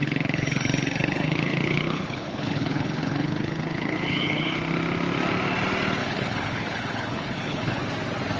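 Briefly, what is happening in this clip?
Street traffic: motor vehicles passing.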